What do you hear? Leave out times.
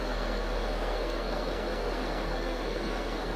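Diesel locomotive of a trackwork train with a steady low engine rumble as it slowly approaches.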